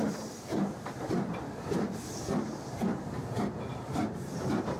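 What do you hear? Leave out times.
Stanier Black 5 4-6-0 steam locomotive pulling away with its train. Steam hisses throughout from the open cylinder drain cocks.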